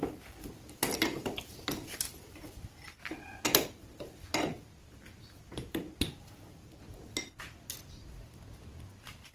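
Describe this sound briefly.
Irregular clinks and knocks of steel parts and tools being handled on a metal lathe: a chuck key, a workpiece and the tool post.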